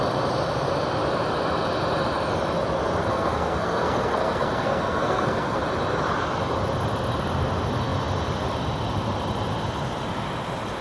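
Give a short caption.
Jet airliner's engines at takeoff power: a loud roar with a steady high whine.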